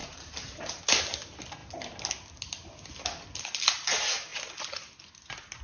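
Trading-card pack wrappers crinkling and tearing, with cards handled and shuffled: irregular rustles and crackles, loudest about a second in and again around four seconds in.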